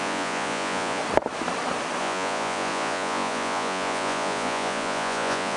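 Shallow rocky stream running steadily over stones, with a single sharp knock about a second in.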